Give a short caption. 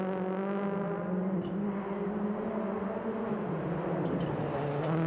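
Ford Focus RS WRC rally car's turbocharged four-cylinder engine driven hard, its pitch climbing through the gears and dropping off again, several times over as the car passes. Sharp cracks come in places among the revs.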